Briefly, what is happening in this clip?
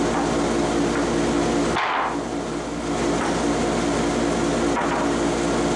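Hitachi CB75F bandsaw, with a 3-inch, 1-tooth-per-inch blade, ripping rough-sawn white oak boards, along with the steady running of a dust collector and several steady whining tones from the machines.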